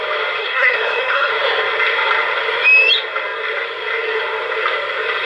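Sound system of a standing MTH O-gauge N&W J-class model steam locomotive playing its idle sounds through a small onboard speaker: a steady, thin hiss with a short rising chirp about three seconds in.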